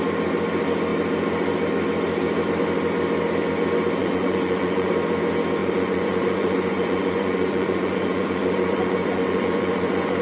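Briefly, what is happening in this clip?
Engine running steadily, a constant-pitched drone.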